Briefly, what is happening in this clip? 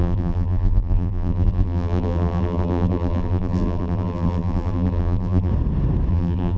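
Wind rushing over the camera microphone of a paraglider in flight, a steady loud rumble.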